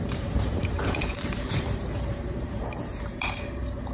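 A baby mouthing and handling a plastic teether toy with rattle pieces: faint wet chewing and small plastic clicks, with one sharper click about three and a half seconds in.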